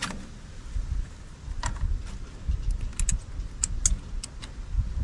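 Small sharp metallic clicks and ticks from a wire terminal being handled and fitted on the back of a tractor starter motor. There are a few single clicks, then a quick cluster in the second half, over a low, uneven rumble.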